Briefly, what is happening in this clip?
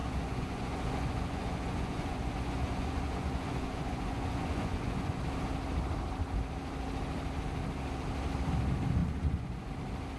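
Helicopter in flight, heard from on board: a steady engine and rotor drone with a constant tone through it, over a rough, fluttering low rumble.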